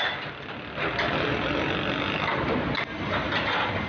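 Doosan DX140W wheeled excavator's diesel engine running steadily, with a few sharp knocks, one about a second in and one about three seconds in.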